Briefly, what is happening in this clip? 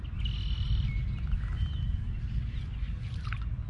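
Steady low wind rumble on the microphone.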